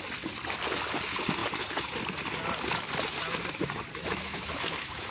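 Continuous water splashing and churning from fish thrashing at the surface beside a net line being hauled in.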